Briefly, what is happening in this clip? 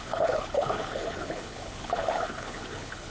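Muffled underwater sound heard through a submerged camera: scattered faint clicks and a few short gurgling swishes of moving water.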